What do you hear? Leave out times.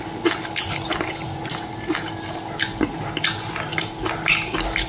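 Close-up eating sounds: chewing and biting fried chicken.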